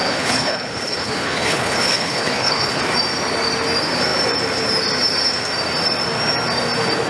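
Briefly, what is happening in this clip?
Cat 340F UHD demolition excavator with its Cat C9.3 diesel and hydraulics under load, its crusher jaw biting into concrete. A steady mechanical din with grinding and crumbling, over which a high metallic squeal keeps coming and going.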